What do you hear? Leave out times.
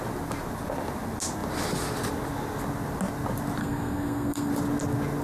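Hands working a rubber intake boot onto a plastic motorcycle airbox: scattered clicks and taps of plastic and rubber.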